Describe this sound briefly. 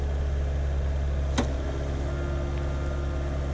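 Kubota KX057-5 mini excavator's diesel engine running steadily, with higher tones that come and go over the engine note and a few sharp knocks and clunks.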